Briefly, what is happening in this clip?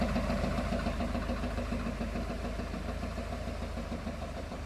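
Farmtrac 6050 tractor's diesel engine running with a fast, even pulse, fading steadily as the tractor moves away.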